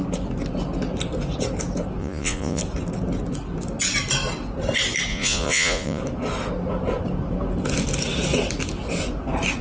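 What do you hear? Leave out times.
Close-up eating sounds of crisp fried spring rolls (lumpiang togue) being bitten and chewed: a stream of small crackles and crunches.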